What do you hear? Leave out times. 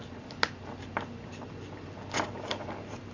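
Small plastic and metal parts of an HSP Pangolin RC crawler's front axle, the drive shafts with their bearings and the axle housing, clicking, ticking and scraping against each other as they are handled and fitted together.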